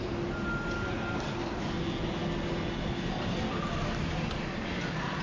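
Siemens light-rail car of a MAX train standing at the platform after braking to a stop, giving off a steady hum over street noise. A short high beep sounds about half a second in.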